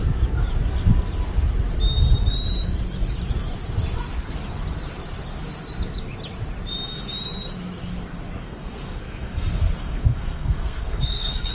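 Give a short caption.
Wind buffeting the microphone as an uneven low rumble.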